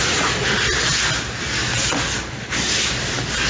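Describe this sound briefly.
Hands rubbing and pressing paper down onto a Gelli plate, a dry hissing swish in repeated strokes with short pauses, to burnish the paper and lift the print from the plate.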